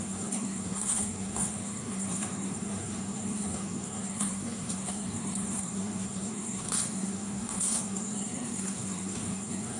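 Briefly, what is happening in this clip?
Close-up eating sounds.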